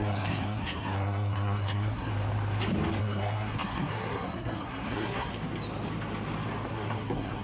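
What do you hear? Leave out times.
Heavy diesel engine running at idle.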